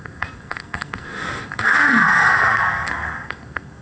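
A few light clicks of tarot cards being handled, then, about two seconds in, a woman's long breathy sigh with a short falling voiced sound at its start.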